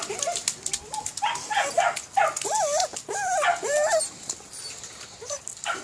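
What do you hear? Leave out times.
Presa Canario puppies tugging on a rope, giving short high yips and whines in clusters.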